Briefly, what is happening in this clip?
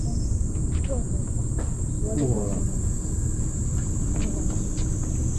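Steady, high-pitched chorus of insects buzzing without a break in woodland, with faint distant voices and a few light clicks underneath.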